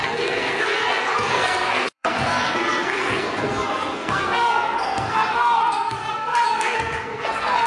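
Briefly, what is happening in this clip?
Indoor basketball game: a basketball dribbled and bouncing on a hardwood gym floor, with players, bench and spectators calling and shouting, all echoing in the hall.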